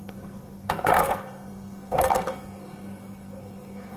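Kitchen knife cutting a red onion on a wooden cutting board: two separate cuts, one about a second in and one a little after two seconds.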